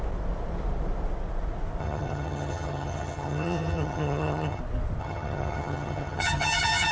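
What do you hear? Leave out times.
Truck engine and road noise, a steady rumble while driving on the highway.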